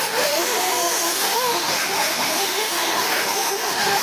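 Several radio-controlled 2WD off-road buggies racing together, their motors whining with pitches that keep rising and falling as they accelerate and slow through the corners.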